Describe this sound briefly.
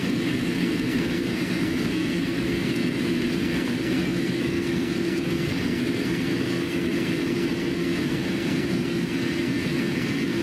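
Steady cabin noise inside a Boeing 787-8 airliner taxiing on the ground: an even low hum from the engines at taxi power.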